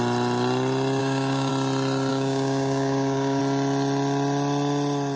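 Engine of a portable fire pump running at high, steady revs, driving water through the hoses. The pitch wavers briefly at the start, then holds steady, and the sound gets a little quieter about five seconds in.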